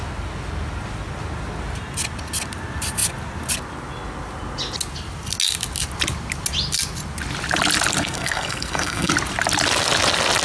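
A knife cutting pieces off a raw purple sweet potato, the pieces dropping into a bowl of water with a string of sharp clicks and plops. From about seven and a half seconds in, hands swish and rub the cut sweet potato chunks around in the water.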